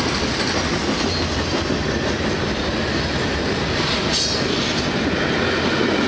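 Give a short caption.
Freight train passing close by: a steady rumble and clatter of car wheels on the rail joints.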